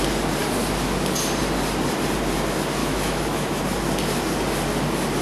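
Duster rubbing across a whiteboard as the board is wiped clean, steady and soft.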